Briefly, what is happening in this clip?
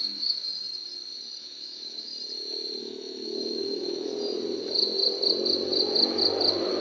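Night insects, crickets, trilling steadily at a high pitch.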